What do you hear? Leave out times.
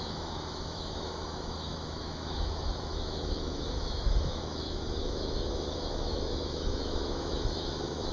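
Steady high-pitched chorus of insects, such as crickets, in the evening.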